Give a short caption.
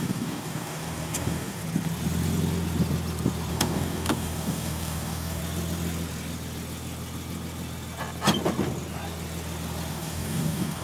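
BMW Hartge H26's 2.5-litre six-cylinder engine idling steadily, with a few sharp clicks and clunks from the hood release and latch.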